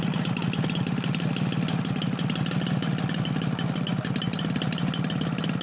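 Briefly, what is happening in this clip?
DA150 twin-cylinder two-stroke petrol engine of a large model aircraft running steadily.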